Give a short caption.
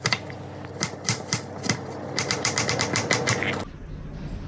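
Kitchen knife chopping a peeled broccoli stem into small pieces on a plastic cutting board: a few spaced chops.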